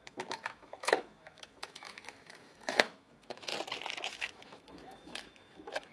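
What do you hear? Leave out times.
Protective plastic film being peeled off an audio processor's front panel: faint crinkling and crackling.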